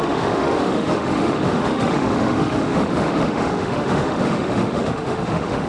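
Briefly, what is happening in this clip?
Motorcycle riding along a road, heard from a camera mounted on the bike: a steady, loud rush of engine and wind noise.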